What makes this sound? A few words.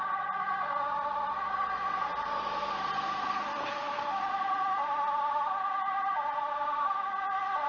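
siren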